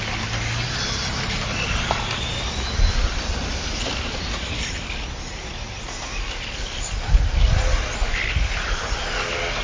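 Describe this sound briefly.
Electric 1/10-scale XRAY T4 touring cars racing around an asphalt track, their motors whining and sweeping up and down in pitch as they accelerate and brake. A low rumble runs underneath.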